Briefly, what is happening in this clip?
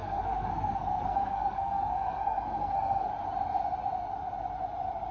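SMRT C151A Kawasaki–CSR Sifang metro train heard from inside the car, running through a tunnel.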